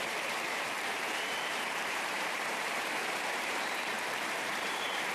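Large studio audience applauding steadily, many hands clapping at once.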